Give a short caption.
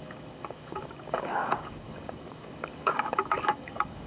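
Small splashes and drips of river water as a just-caught smallmouth bass is lifted out of the water by hand.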